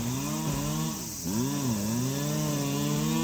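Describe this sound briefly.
Two-stroke brush cutter with a nylon cord head cutting grass at high throttle.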